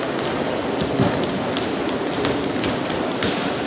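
Sneakers landing and patting on a hardwood gym floor as several players hop over mini hurdles, a scatter of quick irregular footfalls over the steady noise of a large gym. A brief high-pitched squeak stands out about a second in.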